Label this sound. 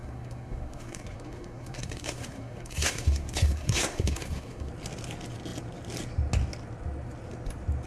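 foil wrapper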